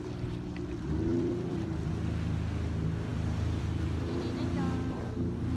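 Jet ski engine running steadily under way, getting louder about a second in, with wind and water noise on the microphone. A brief voice is heard near the end.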